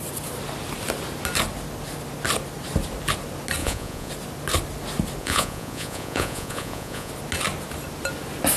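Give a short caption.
Plastic bowl scraper working through flour in a glass mixing bowl, making about a dozen short scrapes and clicks of plastic against glass at irregular intervals.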